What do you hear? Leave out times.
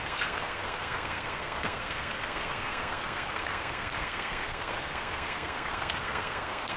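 Heavy rain falling steadily: a dense, even hiss with scattered sharp drop hits.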